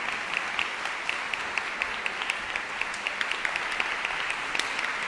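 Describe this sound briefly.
Audience applauding: many hands clapping in a dense, steady patter that holds throughout.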